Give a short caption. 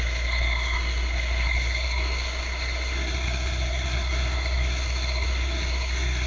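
Nine Eagles Kestrel 500 electric RC helicopter in flight, heard from a camera mounted on it: a steady high motor whine over a low rotor drone. The whine dips and rises slightly a few times.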